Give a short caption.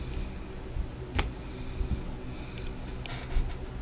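Scattered light clicks and taps of plastic card holders being handled and set on stands on a table, over a steady low hum.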